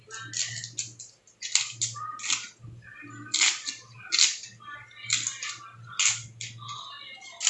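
Fresh Indian coral tree (kalyana murungai) leaves being torn from their stalks by hand: a dozen or so short, crisp crackles and snaps, roughly one or two a second.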